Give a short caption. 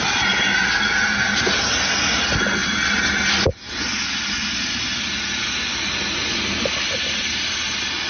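Vacuum running steadily, sucking pet hair out of car floor carpet through a corrugated hose and crevice nozzle.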